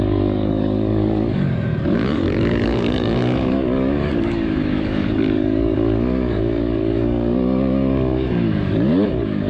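Honda CRF250R's single-cylinder four-stroke engine revving hard under the rider. The revs drop sharply and climb back twice, about one and a half seconds in and again near the end.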